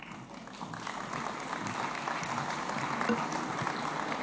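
Audience applauding in a large hall, the clapping swelling over the first second or two and then holding steady.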